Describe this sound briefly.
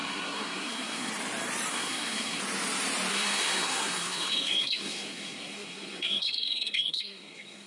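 Prinia (prenjak) calling.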